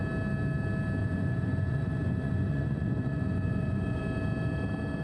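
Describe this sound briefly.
Helicopter running steadily.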